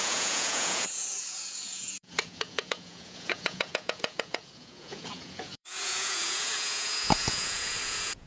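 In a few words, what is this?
circular saw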